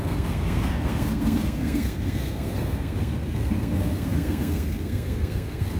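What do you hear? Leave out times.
Freight cars of a CSX train rolling past: a steady low rumble of steel wheels on the rails, with scattered clicks and clacks from the wheels and cars.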